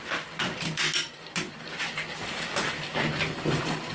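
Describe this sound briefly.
LEGO Technic truck model rolled by hand over plastic gear racks set into the road: gears meshing with the racks give irregular plastic clicking and ratcheting as they work the tire lift arm and dumper, with a few sharper clacks.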